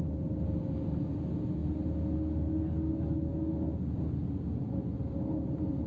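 Inside a LiAZ 529265 low-floor city bus on the move: a steady rumble of engine and tyres on the road, with a constant whining tone over it.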